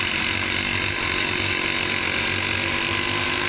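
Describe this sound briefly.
Stock four-stroke go-kart engine heard from on board at racing speed.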